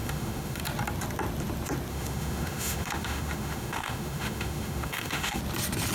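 Small pointed scissors (Fiskars Micro-Tip) snipping through cardstock: faint, short, sharp snips at irregular intervals, several in quick succession near the end.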